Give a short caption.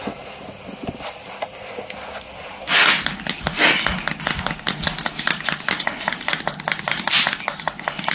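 Wooden stir stick scraping and knocking around the inside of a plastic cup, mixing two-part epoxy.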